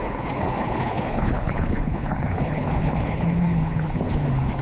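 Traffic on a busy street: the hum of passing vehicles, one dropping in pitch about four seconds in, with wind rumbling on the microphone.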